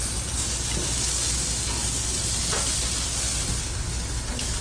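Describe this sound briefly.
Lamb and vegetables sizzling as they sear on a hot barbecue grill, a steady frying hiss with a few sharp clicks.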